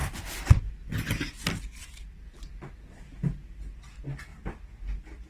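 Craft foam sheet being handled on a cutting mat: irregular rustles, light taps and clicks, busier in the first half and sparser after.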